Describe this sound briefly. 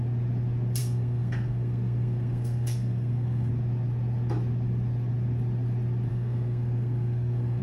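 Steady low hum of room background noise.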